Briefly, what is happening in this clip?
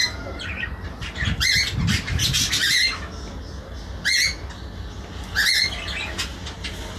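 A flock of budgerigars with a cockatiel calling.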